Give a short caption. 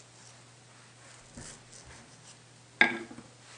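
Kitchen knife scoring the soft flesh of a mango cheek in a few quiet slicing strokes.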